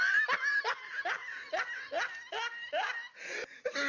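Loud laughter: a rapid string of short 'ha' bursts, each dropping in pitch, about three a second, with a brief pause about three seconds in.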